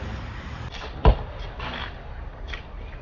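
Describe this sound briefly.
A basketball bouncing on an outdoor asphalt court.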